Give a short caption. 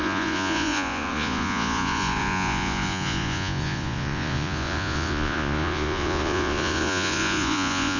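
Race car engines running on a track, several engine notes rising and falling together as cars accelerate, shift and lift off, over a steady rumble.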